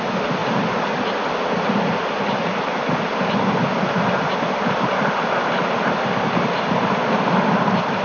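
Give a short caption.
A trail camera's own recorded audio played back: a steady rushing noise with no distinct events.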